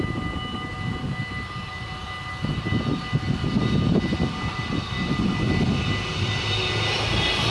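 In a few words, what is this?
level crossing bells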